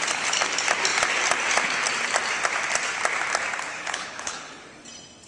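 Audience applauding, the clapping dying away over the last second or two.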